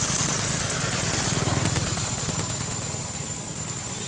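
Low engine rumble of a motor vehicle that swells to a peak about two seconds in and then fades, as of a vehicle passing by.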